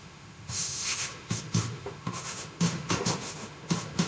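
Chalk writing on a blackboard: a quick run of scratchy strokes and taps, starting under a second in.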